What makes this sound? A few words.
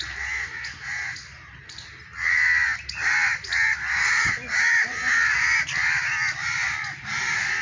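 crow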